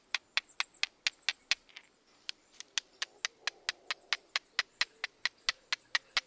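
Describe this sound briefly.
Flint struck again and again against a lump of iron pyrites to throw sparks onto tinder.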